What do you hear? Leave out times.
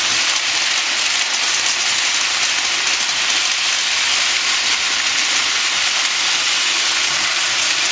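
Lionel toy electric trains running on three-rail track, a steady, even whirring rush of wheels and motors with no break.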